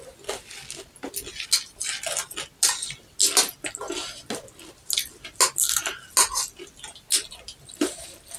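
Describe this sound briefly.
Crisp, irregular crunching of puffed rice (jhal muri) being chewed with the mouth close to the microphone, in quick crackles and sharp clicks, with the rustle of fingers gathering the dry puffed rice on the plate.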